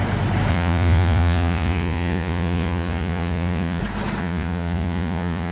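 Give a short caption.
Yamaha 300 outboard motor running under way with a steady low drone, over the rush of churned water from the wake and wind on the microphone.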